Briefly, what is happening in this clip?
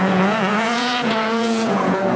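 Drift cars' engines revving hard, their pitch repeatedly rising and falling as the cars slide through the corners, with tyres squealing on the track.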